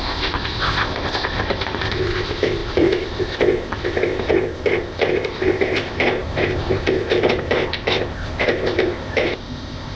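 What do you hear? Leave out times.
Clark forklift's propane-fuelled engine idling steadily after starting.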